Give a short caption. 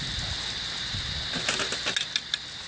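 Steak sizzling quietly on a hot cast-iron pan over a wood fire.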